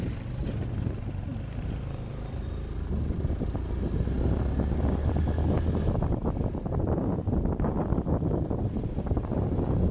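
Motorcycle engine running on the move, with wind buffeting the microphone. The rumble and buffeting get louder from about three and a half seconds in.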